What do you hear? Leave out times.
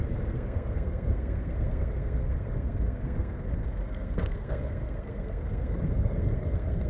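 Riding noise from a bicycle on wet paving: steady low rumble of wind on the microphone and tyres on the wet surface.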